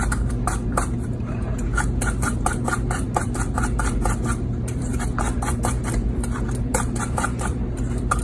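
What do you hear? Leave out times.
A blade peeling the skin off a Granny Smith apple, in quick short scraping strokes in bunches, over a faint steady low hum.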